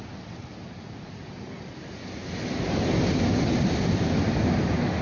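Ocean surf breaking on a sandy beach. A wave builds about two and a half seconds in, crashes and washes up the sand, then fades away.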